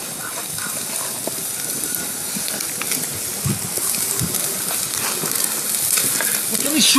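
Shashlik (skewered meat) sizzling over a barbecue grill (mangal): a steady hiss with scattered small crackles.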